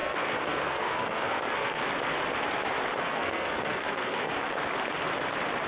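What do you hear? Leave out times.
Theatre audience applauding: steady, dense clapping from a large crowd.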